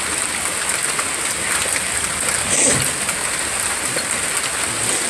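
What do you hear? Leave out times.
Steady high-pitched buzzing over a soft hiss, broken by two short, louder rasping bursts.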